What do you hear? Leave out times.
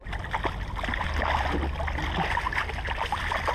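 Hooked largemouth bass thrashing at the surface close to the bank, with irregular splashing and sloshing of water throughout.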